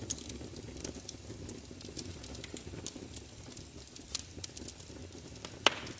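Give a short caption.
Crackling fire: a steady low rush with sharp, irregular pops and snaps scattered throughout.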